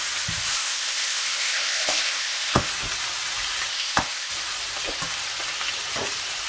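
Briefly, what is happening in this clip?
Diced chicken and sliced onion sizzling in a stainless steel frying pan while being stirred with a slotted spatula.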